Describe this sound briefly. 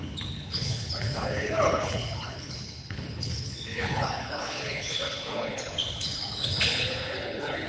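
Basketball game in a large gym: a basketball bouncing on the hardwood court with repeated sharp strikes, players' footsteps and indistinct voices, all echoing in the hall.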